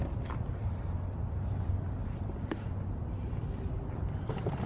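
A low, steady rumble with scattered light knocks, clicks and rustles as cardboard toy boxes are handled and shifted in a car trunk.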